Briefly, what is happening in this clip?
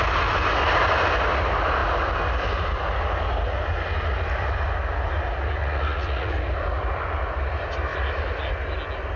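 Gulfstream G450 business jet's two Rolls-Royce Tay turbofans running at high thrust as it starts its takeoff roll: a loud, heavy rumble under a jet hiss.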